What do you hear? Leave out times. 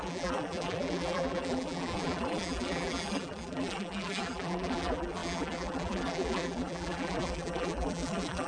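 A Budd-built R32 stainless-steel subway train pulls into an underground station with a loud rumble and its wheels clattering over the rail joints.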